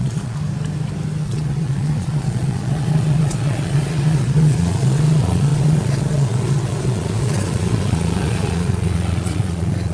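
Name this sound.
motor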